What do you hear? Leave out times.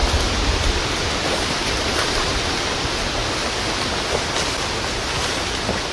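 Footsteps through ferns and undergrowth, the vegetation rustling steadily, with scattered snaps and cracks of twigs underfoot. Wind in the trees adds a steady hiss.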